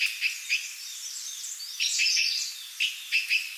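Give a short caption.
Several forest songbirds chirping and singing.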